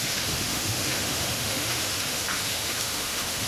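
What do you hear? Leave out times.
Heavy rain pouring steadily, with water streaming down off a roof edge, and a low rumble of thunder in the storm.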